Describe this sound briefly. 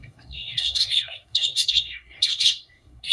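A flock of budgerigars chirping in an aviary.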